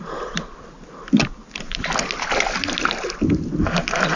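Multiplier fishing reel being cranked to bring in a hooked fish: faint, irregular ticking and clicking from the reel, with one sharper knock about one and a half seconds in.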